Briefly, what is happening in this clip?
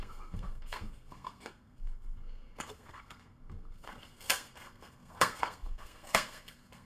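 Hockey card box being opened and its contents handled: crinkling and tearing of wrapping, with many short clicks and knocks of the cardboard box and hard plastic card cases.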